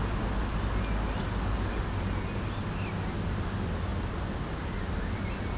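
Steady outdoor city ambience: a constant low rumble under an even hiss, with a few faint, short, high chirps of birds scattered through it.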